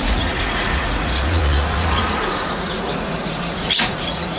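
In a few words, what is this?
barn swallow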